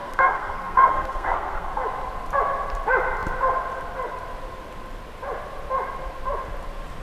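Drever hound giving tongue on a drive: a run of barks, roughly two a second, pausing briefly midway. This is the drive bark of a dog following a roe deer's fresh trail.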